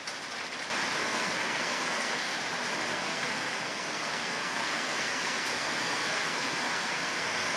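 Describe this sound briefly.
Sandpaper rubbed by hand over a small hammered copper pendant blank on a steel bench: a scratchy rasping in quick strokes.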